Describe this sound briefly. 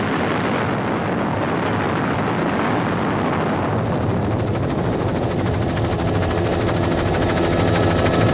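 Helicopter heard from aboard: the steady noise of its rotor and engine runs on without a break.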